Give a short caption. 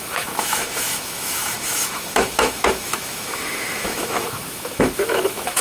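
InFocus ScreenPlay 7205 projector's plastic housing being handled and turned over: scattered clicks, taps and light scrapes.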